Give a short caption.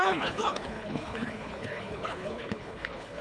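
Men's voices shouting and calling across the pitch, several overlapping, with scattered background talk. A few sharp knocks stand out among them.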